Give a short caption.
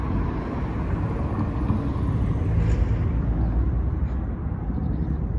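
City street traffic.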